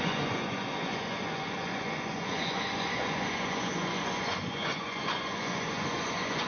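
Electric commuter train heard from inside the passenger car, rolling along with a steady running noise. A few light clicks come about four and a half seconds in.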